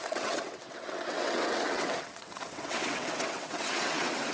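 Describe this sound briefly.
Snowboard sliding and carving on groomed snow.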